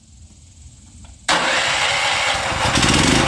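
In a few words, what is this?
generator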